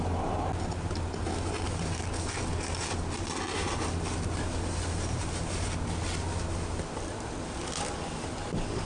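Gloved hands handling and wiping a decorative kabuto helmet: soft rustling of cloth and gloves with light clicks of its metal fittings, the sharpest click about eight and a half seconds in. A low hum underneath stops about six and a half seconds in.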